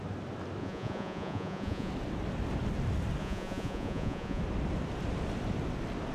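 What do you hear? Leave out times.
Rough sea at an inlet: waves breaking and washing in a steady rush of noise, with wind on the microphone.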